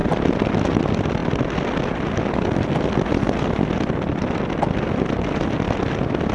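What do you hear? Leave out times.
Steady rush of wind across the microphone and water rushing along the hull of a Maxi 72 racing yacht under sail.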